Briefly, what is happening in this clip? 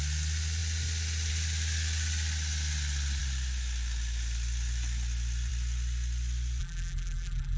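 Off-road 4x4's engine revving hard under load. It starts lower, with a few knocks.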